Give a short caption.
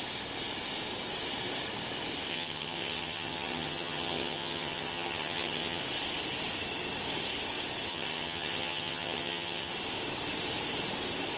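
Airbus H135 helicopter's twin turbine engines running on the ground during start-up, a steady high turbine whine with the main rotor turning. The level holds even, with no rise or fall.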